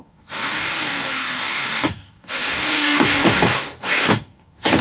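Electric drill driving a screw through a flattened PVC rib into the plastic barrel hull. There are two runs of about a second and a half each, then a few short bursts as the screw is snugged in.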